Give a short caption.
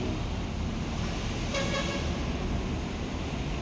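Busy road traffic.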